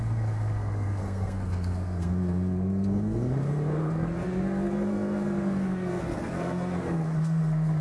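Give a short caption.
Toyota Yaris T Sport's four-cylinder engine heard through a custom exhaust while driving. The note rises and falls with the throttle and drops sharply a couple of times.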